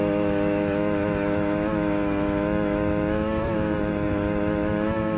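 Outboard engine of an SST 60 tunnel-hull race boat running at a steady high pitch under way, heard from on board. Water and wind rush sit under it.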